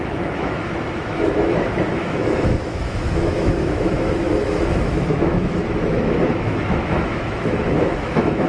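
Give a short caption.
Kintetsu 1233 series electric train heard from inside the car.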